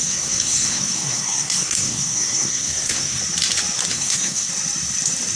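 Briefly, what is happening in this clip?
Steady faint hiss with scattered light clicks.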